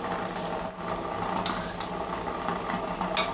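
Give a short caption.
Fritters frying in oil in a nonstick pan, with a steady hum under the sizzle for about the first two-thirds.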